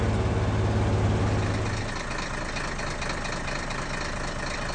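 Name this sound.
engine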